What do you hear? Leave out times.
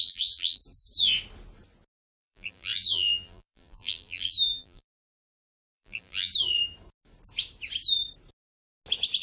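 A European goldfinch singing: phrases of fast twittering trills and sharp down-slurred notes, separated by short pauses.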